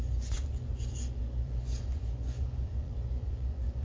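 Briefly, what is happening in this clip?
Hard plastic and metal parts clicking, tapping and rattling as a DLP projector's lamp module is handled and worked out of its bay.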